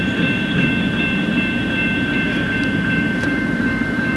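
Railroad grade-crossing warning bells ringing steadily as the crossing gates come down, over a low rumble.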